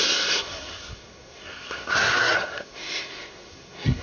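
A woman breathing audibly through a Pilates rolling exercise, a drawn-out breath at the start and a stronger, sharper breath about two seconds in, paced with rocking back and up. A few soft low knocks come near the end.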